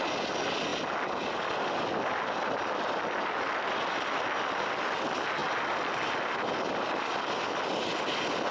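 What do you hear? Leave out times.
Boeing 757 jet airliner's engines at takeoff thrust during its takeoff roll.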